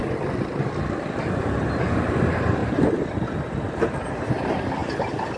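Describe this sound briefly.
Road traffic: heavy trucks and other motor vehicles running, a steady mix of engine noise and tyre rumble. A low engine hum carries on through the latter half.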